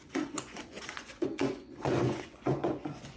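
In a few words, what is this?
plastic wrapping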